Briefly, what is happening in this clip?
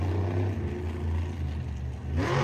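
Monster truck's supercharged V8 revving in short rising blips.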